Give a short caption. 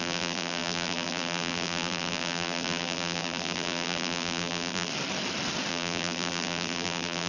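Steady rushing of wind and road noise on a bicycle-mounted camera's microphone while riding at speed, an even hiss with no break or change.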